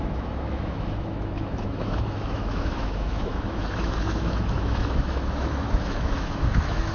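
Steady low drone of the Bastø VI car ferry's engines under way, with water rushing past the hull and wind buffeting the microphone, a few louder gusts near the end.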